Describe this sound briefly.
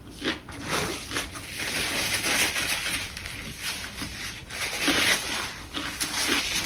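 Close-up eating sounds: chewing and biting with many small crisp crunches, as chicken adobo with rice is eaten wrapped in fresh lettuce leaves.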